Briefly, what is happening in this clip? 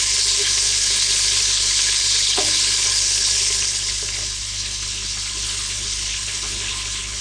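Beef chunks searing in hot olive oil in a stainless pressure cooker.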